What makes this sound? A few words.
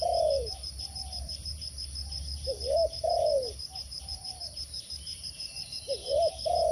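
dove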